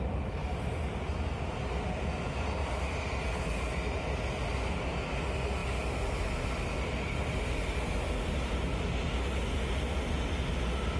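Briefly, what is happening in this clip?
Washington Metro train running through an underground station: loud, steady wheel-and-rail noise with thin, steady squealing tones from the wheels.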